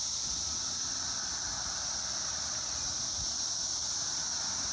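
Outdoor street ambience: a loud, steady high-pitched hiss over a low rumble of street noise.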